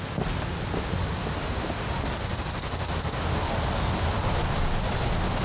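Footsteps on grass and loose dirt, a person walking up and coming closer, growing louder in the second half, with a single sharp tap about half a second in. Rapid runs of high chirps come in around the middle and again near the end.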